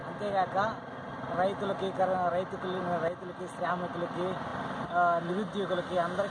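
A man speaking in Telugu, with road traffic behind him; a vehicle passes close by near the end.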